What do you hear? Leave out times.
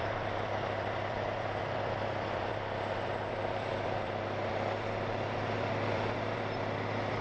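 Steiger Cougar ST280 four-wheel-drive tractor's big six-cylinder diesel running steadily under load while pulling a tillage implement through the field, with a deep, even drone.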